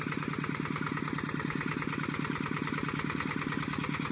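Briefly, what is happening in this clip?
Kubota RT120 single-cylinder diesel engine of a two-wheel walking tractor running steadily with an even, rapid firing beat, working under load as its cage wheels pull the tractor through paddy mud.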